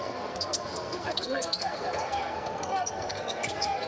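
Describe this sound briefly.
Basketball game in an arena: the ball bouncing on the hardwood court, sharp squeaks and knocks from players' shoes, and scattered crowd voices.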